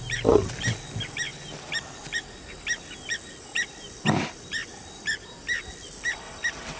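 African buffalo bull snorting: a softer short snort just under half a second in and a louder one about halfway through. Behind it runs a steady series of short high chirps, two to three a second.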